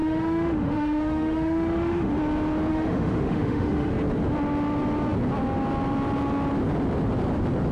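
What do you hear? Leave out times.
Kawasaki sportbike engine under hard acceleration from the rider's seat.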